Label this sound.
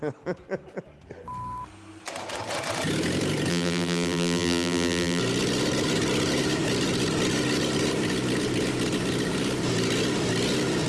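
engine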